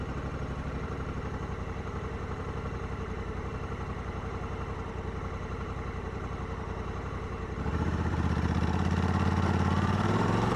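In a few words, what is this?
motorcycle engine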